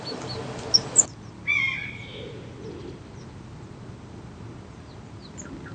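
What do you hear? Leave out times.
Common buzzard calling.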